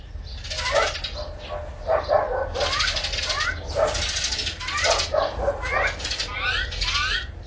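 Small songbirds chirping busily: short rising chirps in quick runs of three or four, over and over, with some harsher hissy calls among them.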